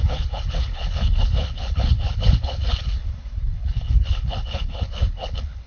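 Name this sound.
scraping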